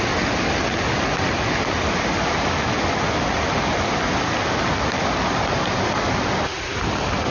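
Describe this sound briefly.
Steady rain, with a few faint ticks of single drops.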